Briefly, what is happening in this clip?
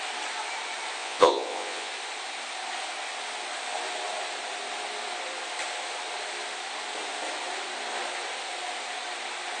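Steady rushing background noise with a faint hum, broken by a few sharp knocks.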